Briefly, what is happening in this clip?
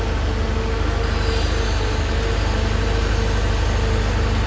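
Diesel engines of heavy construction machinery, a Cat tracked excavator digging with a wheel loader behind it, running in a steady low drone.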